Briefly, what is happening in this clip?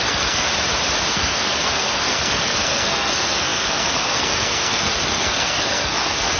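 Waterfall cascade, water sheeting and foaming down a sloping rock slab, a steady, unbroken rush of water.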